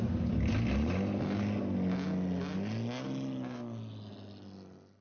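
Toyota Mark II GX71's straight-six through a straight-pipe exhaust, blipped up and down several times as the car pulls away, then fading out.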